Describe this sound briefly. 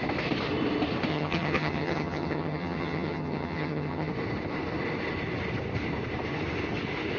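ICF passenger coaches running at speed: a steady rumble of wheels on the rails with a clickety-clack over the rail joints.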